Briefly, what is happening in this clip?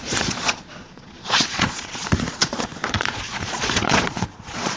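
Rustling and scraping of cloth and bedding against a phone's microphone, with many irregular clicks and knocks from the phone being handled.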